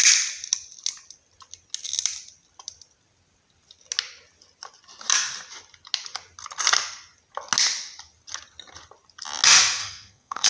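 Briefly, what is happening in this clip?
Resin scale-model Honda Civic Type R cracking under a bare foot pressing down on it: irregular sharp cracks and snaps.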